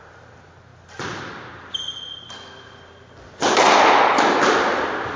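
Squash ball and racket in an echoing squash court: a single knock about half a second in, then a loud, sharp racket strike on the serve a little past halfway, followed by a few quicker knocks as the ball comes off the walls and floor.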